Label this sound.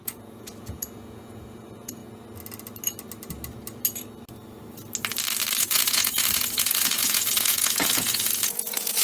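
cooking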